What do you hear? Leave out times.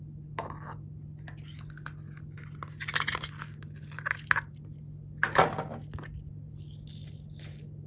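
Hands handling small plastic containers.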